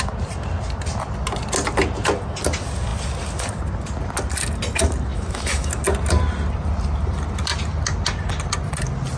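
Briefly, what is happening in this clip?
Scattered metallic clinks and taps of hand tools and parts being handled on a diesel engine's fuel injection pump and governor, over a steady low hum.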